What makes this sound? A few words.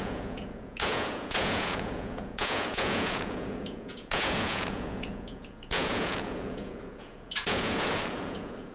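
pistol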